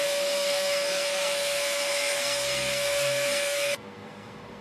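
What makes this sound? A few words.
orbital sander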